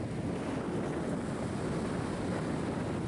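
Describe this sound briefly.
Wind buffeting the microphone over small waves washing onto a sand-and-pebble beach.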